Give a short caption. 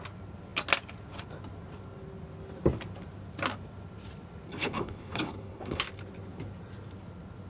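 Hand tools clicking and knocking against wood and metal while a glued-down wooden trim block is worked loose. About nine sharp clicks and knocks come at uneven intervals.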